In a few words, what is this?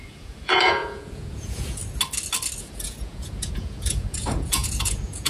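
straight edge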